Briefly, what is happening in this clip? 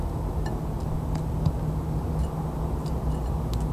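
Small bird pecking at mixed birdseed in a terracotta saucer.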